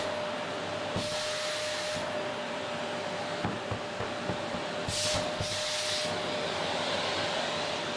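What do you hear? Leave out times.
Vacuum cleaner running steadily with a constant whine while its hose nozzle is worked over cushion fabric. A higher suction hiss comes and goes as the nozzle moves, with scattered small knocks.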